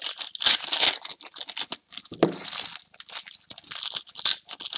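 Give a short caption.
Foil wrappers of trading-card packs being torn open and crumpled by hand, in irregular bursts of crinkling with short pauses, as the cards inside are handled.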